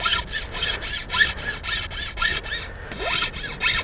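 Metal file rasping back and forth over the leaf bumps at the nodes of a Japanese arrow cane dart shaft, quick even strokes about four a second, pausing briefly twice. A few strokes give a short squeak.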